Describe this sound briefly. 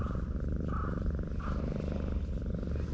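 Cat purring while being stroked: a steady, low, rhythmic rumble close to the microphone.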